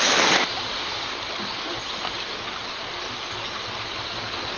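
Creek water running steadily, after a brief louder rush of noise in the first half-second.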